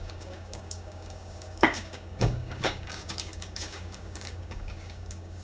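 Typing on a computer keyboard: a patter of small key clicks with a few louder knocks about two seconds in and again half a second later, over a steady low hum.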